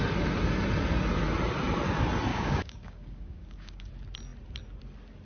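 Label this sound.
car interior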